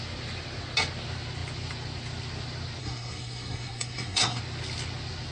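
Two sharp clinks of a metal spoon against the steel pot or serving dish as boiled dumplings are lifted out, one about half a second in and one about four seconds in, over a steady low hum.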